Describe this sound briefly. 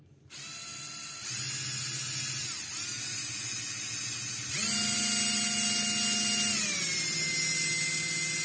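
Cordless drill motor whining as it spins a paper disc, its speed set by the trigger.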